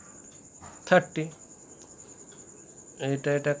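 Crickets trilling steadily at a high pitch in the background, with two short bursts of speech over them, one about a second in and one near the end.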